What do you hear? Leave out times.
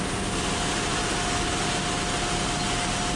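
Ship's engine-room machinery noise: a steady drone with a constant high whine running through it.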